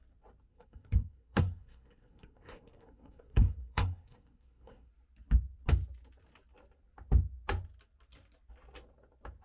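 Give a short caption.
Wood being struck with a tool.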